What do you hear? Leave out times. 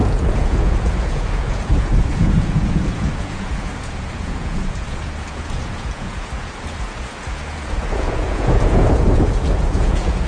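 Thunderstorm: steady heavy rain.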